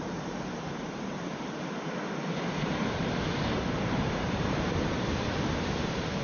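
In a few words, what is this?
ocean waves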